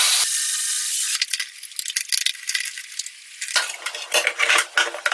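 Cordless electric screwdriver running as it drives a screw into the hard-disk enclosure, stopping after about a second and a half. Then light metal clicks and taps as the drive and its aluminium enclosure are handled and set down.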